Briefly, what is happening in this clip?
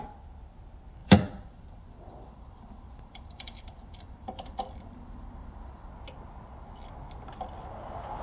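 Metal hand tools clinking and knocking against engine parts during work in an engine bay.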